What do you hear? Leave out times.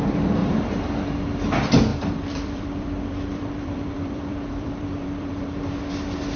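Singapore MRT train interior.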